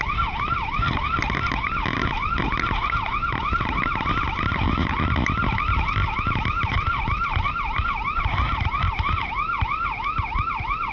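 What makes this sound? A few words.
police siren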